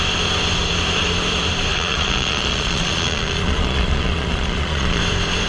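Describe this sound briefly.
Motorcycle engine running at highway speed under heavy wind rush on the microphone.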